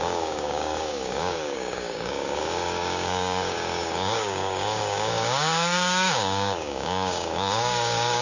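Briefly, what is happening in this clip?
Small New Paxton gasoline chainsaw cutting into the trunk of a jengkol tree, its engine pitch rising and falling over and over as the chain bites into the wood.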